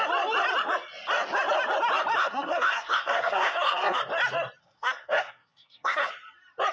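Several dogs barking and yelping at once, a dense overlapping chorus for about five seconds, then a few separate short barks near the end.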